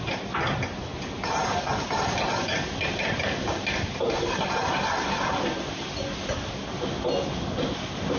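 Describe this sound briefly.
Small hard objects being handled: irregular clinking, tapping and scraping.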